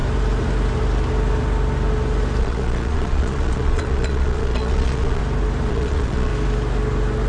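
A boat's engine running steadily, a low even drone with a constant hum. A few light clicks come near the middle.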